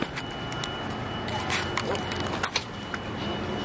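Steady low rumble of city street traffic, with a few scattered knocks and clicks.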